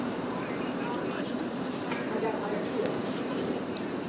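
Indistinct voices of people talking in the background over steady outdoor noise.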